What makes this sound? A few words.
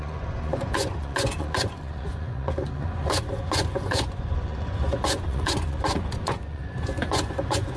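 sugarcane cutter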